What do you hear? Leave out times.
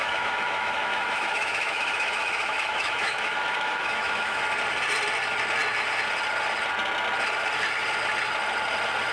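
Homemade electric wood lathe running steadily with a whine, while a hand-held turning tool scrapes the spinning wooden spindle, with a rough cutting hiss and occasional small clicks.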